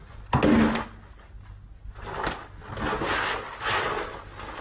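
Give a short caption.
Cardboard box knocked and pushed about on a tiled floor by a cat with its head inside it.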